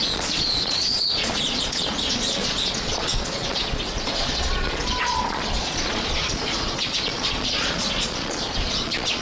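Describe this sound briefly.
Small birds chirping, with many short high chirps scattered throughout over a steady background hush.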